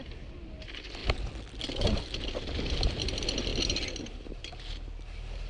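Bicycle tyres rolling and scraping over packed snow, loudest between about one and a half and four seconds in, with a single knock shortly before and wind rumbling on the microphone throughout.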